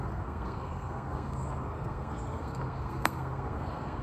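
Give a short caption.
Footsteps on a paved asphalt path while walking, over a steady low hum and a background hiss.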